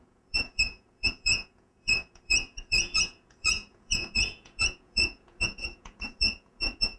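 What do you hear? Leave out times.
Chalk squeaking against a blackboard as a line is written.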